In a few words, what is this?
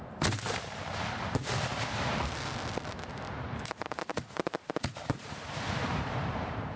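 fireworks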